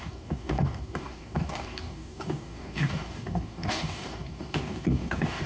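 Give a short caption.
A puppy gnawing a toy bone: irregular clicks, scrapes and crunches of teeth on the bone.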